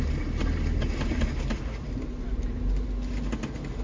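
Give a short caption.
Jeep Wrangler's engine running steadily at low speed over rough off-road ground, heard from inside the cab.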